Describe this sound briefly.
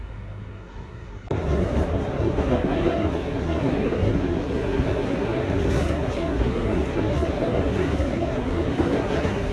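Subway train running, heard from inside the passenger car.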